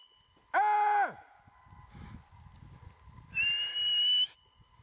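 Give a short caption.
A whistle blown in two long steady blasts.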